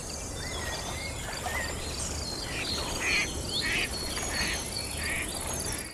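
Outdoor nature ambience of birds calling and chirping over a steady, pulsing insect trill, with a low rumble underneath. It fades out near the end.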